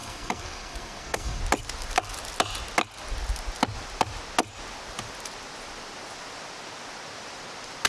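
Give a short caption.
Hatchet chopping into a fallen, moss-covered log.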